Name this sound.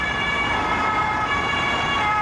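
siren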